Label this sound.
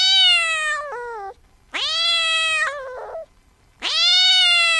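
cat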